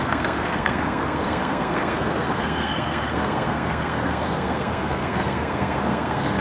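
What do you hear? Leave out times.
Steady city street noise: road traffic and the voices of people on the pavement.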